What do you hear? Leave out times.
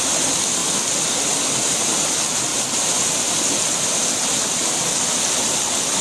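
A small river waterfall pouring into a rock pool, with shallow water running over stones close by: a steady, even, hissing rush of water that does not change.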